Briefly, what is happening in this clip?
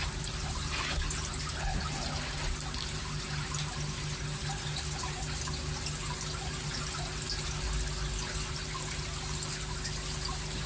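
Water trickling and lightly splashing in a shallow koi grading tray.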